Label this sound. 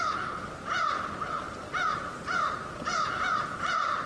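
crow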